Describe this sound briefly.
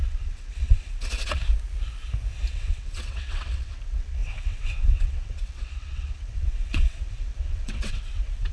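Wind buffeting the microphone as a steady low rumble.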